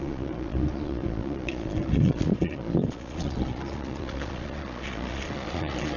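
Tractor engine idling steadily, with wind buffeting the microphone in a few louder gusts about one and a half to two and a half seconds in.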